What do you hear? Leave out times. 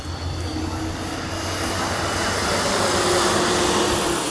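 A road vehicle passing close by.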